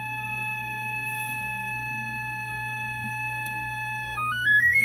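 Small loudspeaker driven by a homemade two-stage transistor amplifier (common-emitter stage into a push-pull follower), playing a steady triangle-wave test tone at about 860 Hz from a phone tone-generator app. About four seconds in, the pitch climbs in quick steps as the frequency is turned up. The speaker's reactive load leaves the triangle wave slightly bowed out, that is, mildly distorted.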